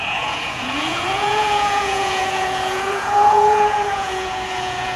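Model RC jet-drive outboard boat's motor whining, rising in pitch about a second in as it speeds up and then running steady, with water rushing under the hull and a brief louder moment midway. A grating from a damaged motor bearing is present.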